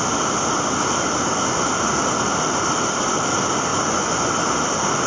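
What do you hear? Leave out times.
Whitewater rapid rushing steadily over rocks, a constant loud roar of churning water.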